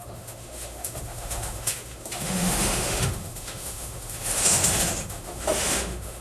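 Racing pigeons cooing in a loft, with a couple of louder noisy bursts about four and a half and five and a half seconds in.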